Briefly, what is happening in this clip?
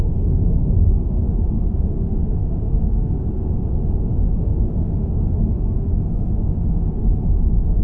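Car driving, a steady low rumble of engine and tyre noise on the road.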